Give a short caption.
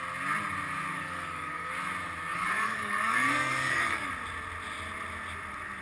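Snowmobile engine running under way, its pitch rising and falling as the throttle opens and eases off.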